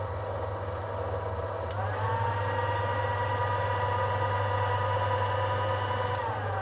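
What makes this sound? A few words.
lathe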